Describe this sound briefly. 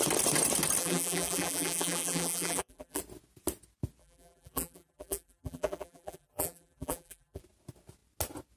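Straight-stitch domestic sewing machine running fast for free-motion embroidery, a rapid even chatter of stitches.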